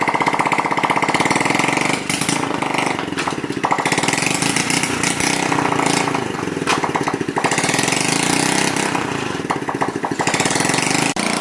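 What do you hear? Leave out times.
Honda Chaly's small single-cylinder four-stroke engine running with the bike up on stands, its speed and pitch rising and falling several times.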